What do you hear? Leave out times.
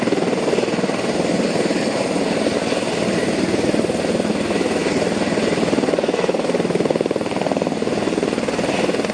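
Airbus EC130 B4 helicopter on the ground at idle after landing: a steady turbine whine under the whir of the turning main rotor and Fenestron tail rotor.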